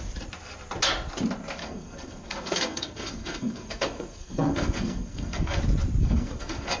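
Metal clinks, scrapes and knocks of hand work on a J-hook and the diamond-plate toolbox at the truck's bed rail, with a sharp click about half a second in. Heavier low thuds and rumble come in the second half, as the truck body is bumped close by.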